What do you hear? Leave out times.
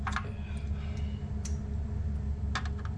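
Metal clicks and taps of a socket, extension and breaker bar being handled and taken off a water heater's anode rod hex.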